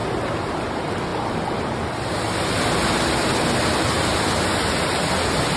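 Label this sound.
waterfall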